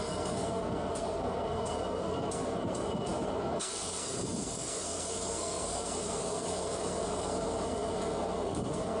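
Class 67 diesel locomotive (EMD 710 two-stroke V12) idling while stationary, a steady engine hum with a few sharp clicks in the first few seconds.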